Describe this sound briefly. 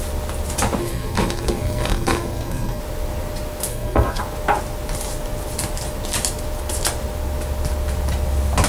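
Trading cards, rigid plastic card protectors and foil pack wrappers being handled on a table.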